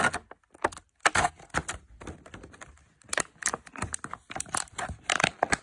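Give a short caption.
Clear plastic blister tray crackling and clicking in irregular bursts as a small figure is pressed and pushed out of it.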